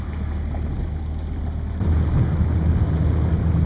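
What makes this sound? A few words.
boat motor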